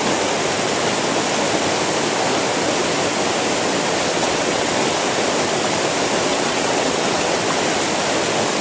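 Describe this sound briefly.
A shallow, rocky creek rushing over stones, a steady, even wash of running water.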